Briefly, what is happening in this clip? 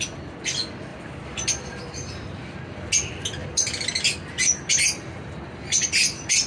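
A flock of lovebirds calling with short, shrill chirps, coming in irregular clusters with a few brief quieter gaps.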